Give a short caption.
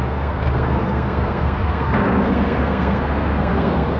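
Steady low engine rumble heard outdoors.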